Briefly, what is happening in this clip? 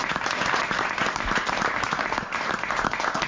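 A roomful of people applauding, many hands clapping together in a dense, steady patter.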